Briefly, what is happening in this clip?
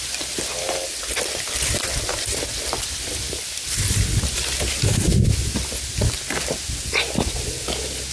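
Footsteps and handling noise of a phone being carried along a muddy bank: scattered soft rustles and clicks.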